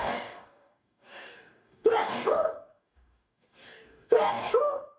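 A woman sneezing three times in a row, each sneeze about two seconds apart with a short sharp intake of breath before it; she blames having been around a dog the day before.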